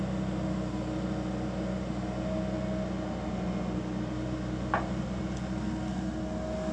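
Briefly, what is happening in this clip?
Komatsu PC200LC hydraulic excavator working soil, its diesel engine running steadily under load.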